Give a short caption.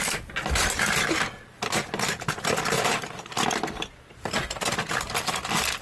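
Rummaging and handling noise: a rapid, irregular run of clicks, taps and rustles as cardboard game boxes are shifted and handled.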